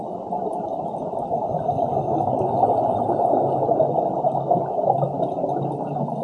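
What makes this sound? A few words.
underwater bubbles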